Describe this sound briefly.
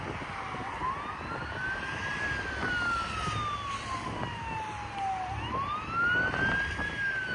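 Fire engine siren on a response run, wailing in a slow repeating cycle.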